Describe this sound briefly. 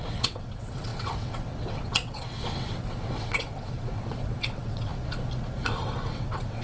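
Close-up biting and chewing of crispy fried chicken wings (Popeyes ghost pepper wings), with many scattered sharp crunches of the breaded coating. A low steady hum runs underneath.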